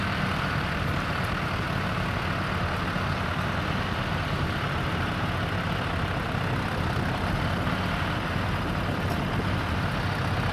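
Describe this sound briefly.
Farm tractor's diesel engine running steadily under load while pulling a mounted reversible plough through stubble.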